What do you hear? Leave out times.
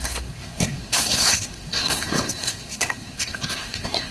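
Hard plastic clicking and rustling as a battery pack is slid onto a Parrot Bebop 2 drone.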